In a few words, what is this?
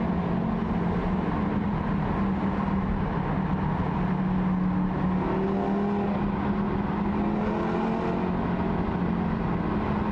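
car engine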